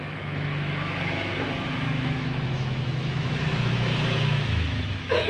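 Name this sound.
vehicle engine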